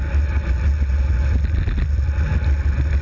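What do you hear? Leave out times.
Wind buffeting the microphone of a GoPro HD2 mounted on a road bike's handlebars while riding: a loud, steady, low rumble with no breaks.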